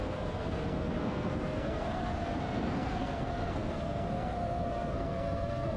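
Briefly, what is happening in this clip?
DJI FPV drone's electric motors and propellers whining in flight.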